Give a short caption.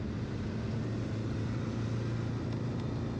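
Quad (ATV) engine running steadily under throttle while riding off-road, its pitch shifting a little with the throttle.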